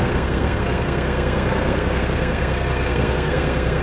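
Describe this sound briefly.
An engine idling steadily, a constant low hum that neither rises nor falls.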